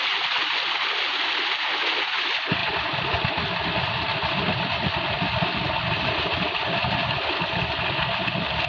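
Rainwater runoff rushing steadily over a muddy, stony path. About two and a half seconds in, a low rumble joins it.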